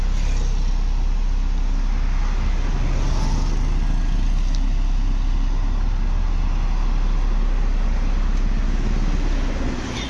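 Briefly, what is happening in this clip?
Diesel engine of a LiuGong single-drum road roller running steadily as it rolls over a dirt road base.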